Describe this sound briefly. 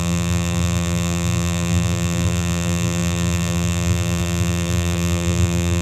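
Atezr diode laser engraver cutting through wood with its air assist on full blast.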